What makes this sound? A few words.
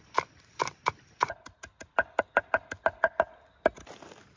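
chopping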